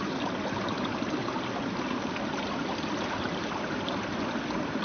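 Creek water flowing with a steady rush, with a few faint light ticks over it.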